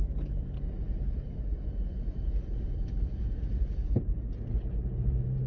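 Car driving, a steady low engine hum and road rumble, with one brief knock about four seconds in.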